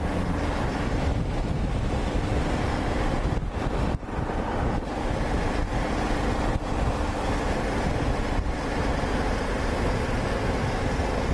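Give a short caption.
Yamaha XT660Z Ténéré's single-cylinder engine running steadily at road speed, mixed with heavy wind rush over the microphone.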